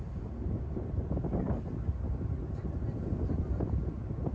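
Wind buffeting the microphone on a ferry's open deck, gusting unevenly, over the steady low rumble of the ship's engine under way.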